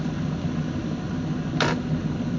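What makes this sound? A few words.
kettle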